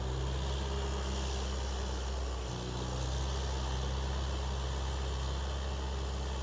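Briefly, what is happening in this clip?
Genie GTH-1056 telehandler's diesel engine revving up and running hard as the machine manoeuvres in the snow.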